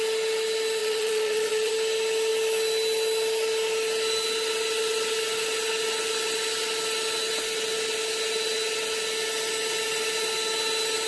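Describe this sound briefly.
Stand mixer's electric motor running at one steady speed: a constant whine over a hiss.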